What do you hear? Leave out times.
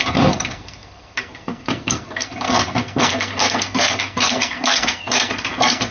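A screwdriver driving in the two screws of a washing-machine door lock.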